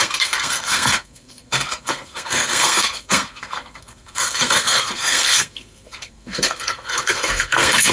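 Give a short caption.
Stiff plastic blister packaging of model railroad track crinkling and crackling as it is worked open by hand, in several bouts separated by short pauses.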